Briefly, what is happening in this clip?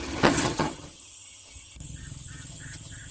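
Dry palm fronds rustling and scraping as they are carried and dragged.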